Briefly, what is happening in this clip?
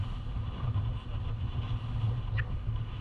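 Steady low rumble of a boat's motor running.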